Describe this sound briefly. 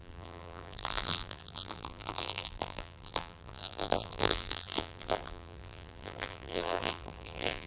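Packaging wrap crinkling and rustling as it is handled, in several irregular bursts.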